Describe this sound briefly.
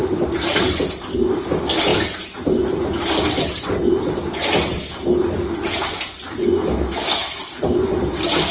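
Samsung top-load washing machine on a quick wash cycle.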